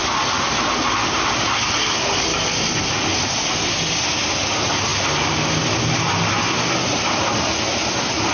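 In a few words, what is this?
pressure washer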